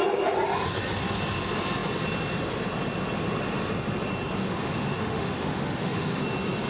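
Bubble washing machine switched on: its air blower starts with a sudden jump in noise and a brief rising whine as the motor spins up, then runs steadily while the air churns the water in the tank. A click near the end as a second switch is pressed.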